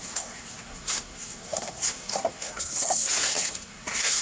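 Cardboard being handled: irregular scraping and rustling as a cut cardboard collar is fitted around the stems of a potted plant.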